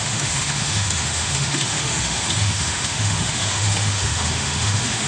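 Water running in a small irrigation ditch, a steady trickling rush with uneven low rumbling underneath.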